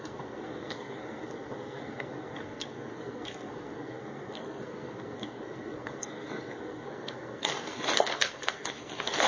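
A person eating Hostess Caramel Crunch mini donuts: faint chewing, then a cluster of louder crunchy noises about seven and a half seconds in, lasting about two seconds.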